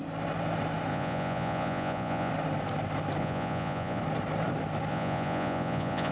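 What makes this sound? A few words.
diesel engine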